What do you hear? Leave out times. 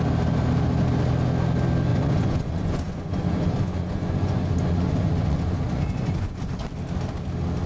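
Volvo B10B bus's diesel engine heard from inside the passenger saloon, pulling hard at high revs and swelling and easing several times as the bus accelerates and slows: the over-revving the bus is known for.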